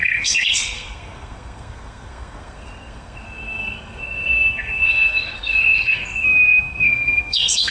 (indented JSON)
{
  "title": "Mauerweg / Heidekampweg, Berlin, Deutschland - nightingales",
  "date": "2021-05-24 23:40:00",
  "description": "Berlin, Mauerweg, two nightingales singing, S-Bahn trains passing-by occasionally, this recording is closer to the second nightingale\n(SD702, AT BP4025)",
  "latitude": "52.47",
  "longitude": "13.47",
  "altitude": "33",
  "timezone": "Europe/Berlin"
}